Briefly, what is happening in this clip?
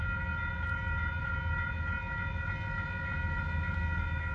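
Level crossing alarm sounding with a steady high ringing tone, over the low rumble of an approaching diesel freight train led by DXR and DFM diesel-electric locomotives. The rumble grows louder as the train nears.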